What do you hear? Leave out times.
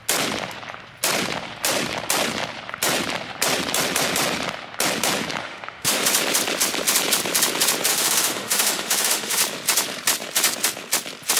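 Gunfire from rifles and a belt-fed machine gun. Spaced single shots open and close the stretch.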